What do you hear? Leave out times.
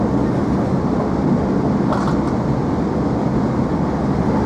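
Cabin of a Chiltern Railways Class 165 diesel multiple unit running at speed: a steady hum of the underfloor diesel engine mixed with the rumble of the wheels on the track.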